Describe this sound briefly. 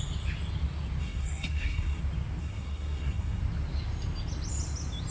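Small birds chirping and calling over a low, steady rumble.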